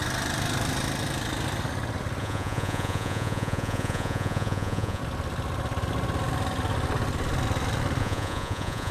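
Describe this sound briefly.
Small step-through motorbike engines running steadily at low riding speed.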